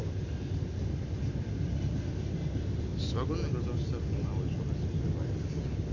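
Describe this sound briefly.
Steady low rumble of an ES2G electric train running along the track, heard from inside the carriage, with a few brief higher clicks or squeaks.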